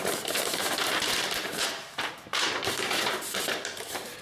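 A paper instruction sheet being handled and turned over, rustling and crackling in two bouts with sharp little clicks, the second ending about four seconds in.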